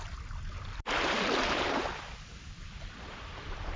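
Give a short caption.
Small waves washing in and drawing back on a sandy beach, each wash swelling and fading, over a low wind rumble on the microphone.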